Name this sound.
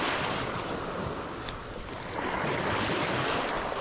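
surf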